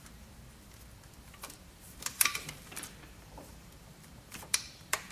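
Hands working wiring and plastic connectors in a car's engine bay: a quick cluster of small clicks and rattles about two seconds in, then two sharp clicks near the end, over a low steady hum.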